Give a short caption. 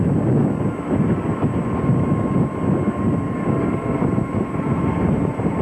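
Strong wind blowing across the microphone in a steady loud rush, mixed with water rushing past the hull of a sailboat in 4 to 6 foot seas.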